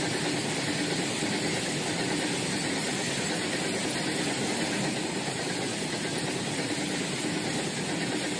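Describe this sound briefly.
Double-stack container freight wagons rolling past, a loud steady rumble with the clatter of wheels on the rails.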